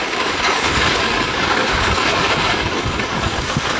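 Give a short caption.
Small waves breaking and washing up a sandy shore.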